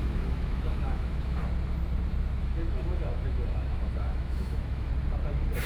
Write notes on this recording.
In front of the convenience store, Traffic Sound, Sony PCM D50+ Soundman OKM II